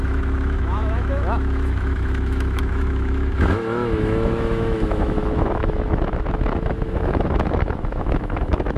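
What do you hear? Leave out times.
Yamaha snowmobile engine running under way.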